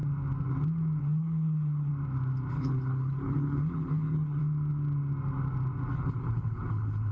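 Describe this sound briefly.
Toyota MR2's normally aspirated engine heard from inside the car under hard acceleration.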